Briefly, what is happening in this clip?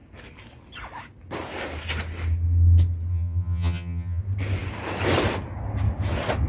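Irregular rustling and scraping as a shiny nylon Benetton puffer jacket is poked, pushed and turned over on dry, gravelly dirt with a stick, in short crinkly swishes and sharp scuffs separated by pauses.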